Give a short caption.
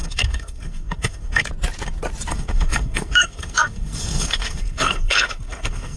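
Wooden poles and sticks knocking, clattering and scraping together as they are handled and laid in place, over a steady low rumble.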